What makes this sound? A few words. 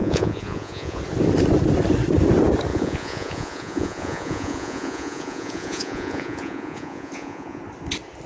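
wind noise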